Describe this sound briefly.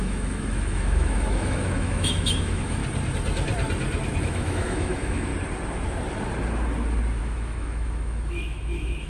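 A steady low rumble of outdoor background noise, like road traffic.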